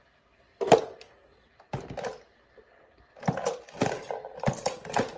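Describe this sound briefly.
Miniature plastic toy wheelie bins being handled, tipped and set down on a tile floor, with small trash such as bottle caps and bits of packaging clattering into a plastic wastebasket.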